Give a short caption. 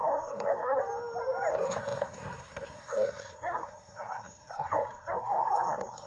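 A pack of foxhounds baying together: many overlapping, wavering howls.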